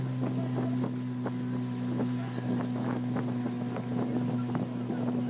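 Outboard motor of a boat pacing the rowing shells, running at a steady speed with an even low hum, and scattered light clicks over it.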